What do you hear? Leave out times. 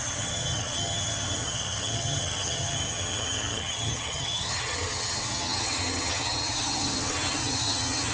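Porter-Cable dual-action polisher with a cutting pad running on car paint, working in scratch-repair compound. It spins up and runs steadily.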